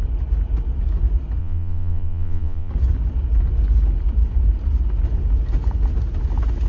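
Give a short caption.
Inside the cabin of a 4x4 driving slowly over a rough dirt track: a steady, deep rumble of tyres and drivetrain, with scattered knocks and rattles as the vehicle rides over ruts and stones.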